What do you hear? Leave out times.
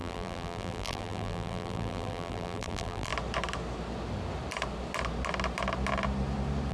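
Irregular clusters of sharp small clicks and ticks over a steady low hum.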